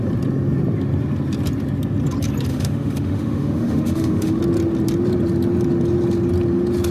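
Pickup truck driving on a rough sandy dirt trail, heard inside the cab: steady engine and tyre noise with a constant whine, and small clicks and rattles from the cab as it bumps along.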